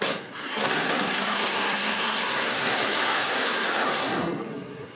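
Cordless impact driver sinking a long screw through sheet steel into the bottom of a wall: a short blip, then about three and a half seconds of steady rapid hammering that stops once the screw is snug.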